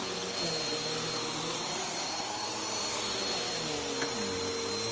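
Upright vacuum cleaner running while pushed over carpet: a steady motor whine with a high tone, its lower hum shifting in pitch as the head moves.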